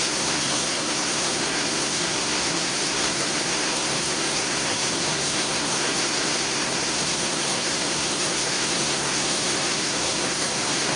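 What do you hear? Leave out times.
A 6.5 hp small engine runs steadily at working speed, driving a homemade chainsaw mill's chain lengthwise through a log. The engine drone and the high rasp of the chain cutting wood go on evenly throughout.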